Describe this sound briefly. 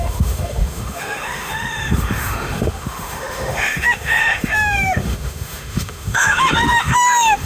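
Gamefowl roosters (stags) crowing, about four crows one after another.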